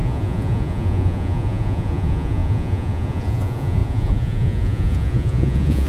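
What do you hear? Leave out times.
A car driving at steady speed, heard from inside the cabin: a low, even engine and road rumble.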